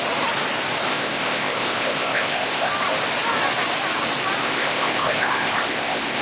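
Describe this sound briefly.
Floor-level fountain jets spraying up and splashing back onto wet paving: a steady rushing of water, with children's and crowd voices faintly over it.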